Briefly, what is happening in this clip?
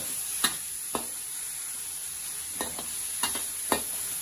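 Chopped vegetables sizzling in hot oil in a stainless-steel wok, with a steady high hiss, while a metal ladle stirs them, clinking and scraping against the pan about a dozen times at irregular intervals.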